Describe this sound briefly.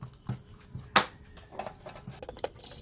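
A hand tool scraping over the aluminium crankcase of a Yamaha Mio Sporty scooter.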